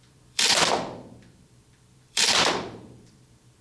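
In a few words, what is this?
airsoft gun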